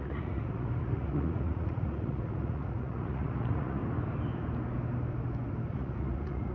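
Steady low background hum, with faint muffled voices in the background.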